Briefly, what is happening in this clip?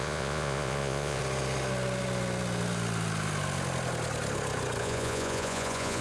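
Nuffield tractor engine running steadily as the tractor drives up and passes close by. It grows louder as it nears.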